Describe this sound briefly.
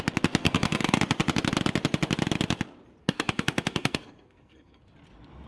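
Mounted machine gun firing long bursts of rapid, evenly spaced shots. Several bursts are separated by short pauses.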